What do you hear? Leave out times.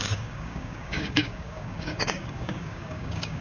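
Metal hand tools being handled on a dirt floor.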